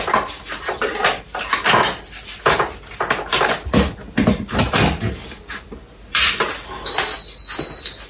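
Handling noise and light clicks as a plug and plug-in energy meter are fitted into a wall socket, then one sharp click about two-thirds through, followed by a steady high beep of about a second as the Cosori air fryer oven powers up.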